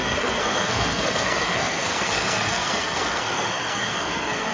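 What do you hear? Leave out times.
Vintage standard gauge electric toy trains running on three-rail track: a steady whirr of motor and wheels.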